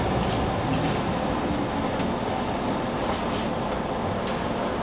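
Mercedes-Benz Citaro C2 city bus standing at a stop with its engine running at a steady idle.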